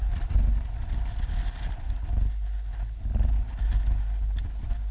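Wind buffeting the microphone: a loud, gusty low rumble, with a single sharp click about four seconds in.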